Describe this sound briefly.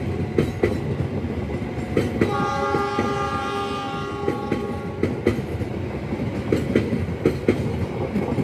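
Passenger train carriages rolling past.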